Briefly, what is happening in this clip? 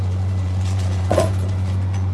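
The NTC track-laying machine's engine runs with a steady low drone. Over it come a handful of sharp metallic clinks and clanks.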